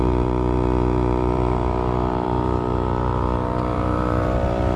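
Smittybilt portable 12-volt air compressor running steadily, its motor and piston giving a loud, even drone while it inflates a truck tire through a coiled air hose.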